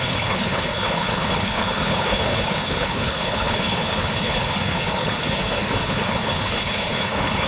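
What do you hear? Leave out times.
Sheriff's helicopter running steadily: loud, even engine and rotor noise with a thin high whine held unchanged throughout.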